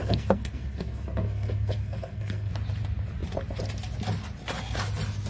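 Irregular small clicks, knocks and scrapes of a plastic coolant overflow tank and its rubber hoses being worked loose and pulled out by hand, over a steady low hum.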